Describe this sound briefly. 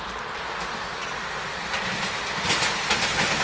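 Stadler Flirt electric multiple-unit trains passing close by: a rumble that builds as one approaches.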